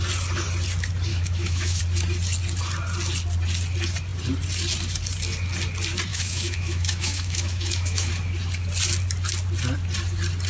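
Plastic cling film crinkling and crackling in irregular little bursts as a roll of it is twisted and squeezed tight between the hands, over a steady low hum.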